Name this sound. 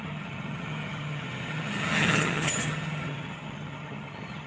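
vehicle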